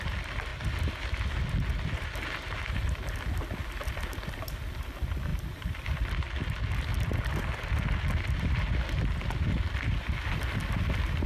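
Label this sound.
bicycle tyres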